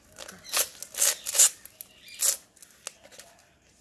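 Hands pressing and scraping potting soil in a black plastic plant pot: four short scraping rustles, the last about two and a half seconds in.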